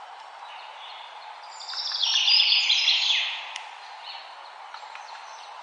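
Steady rain falling, with a bird singing a rapid, high twittering phrase for about two seconds in the middle, which is the loudest sound.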